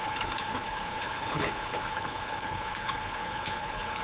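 Light clicks and taps from an angle grinder and its guide being handled and lined up on a steel bar, with one duller knock about one and a half seconds in; the grinder is not running. A faint steady whine sits underneath.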